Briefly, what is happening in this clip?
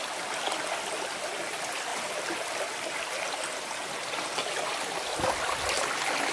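Stream water flowing.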